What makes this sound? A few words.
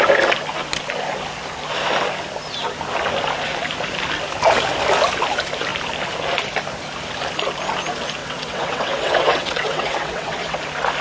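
water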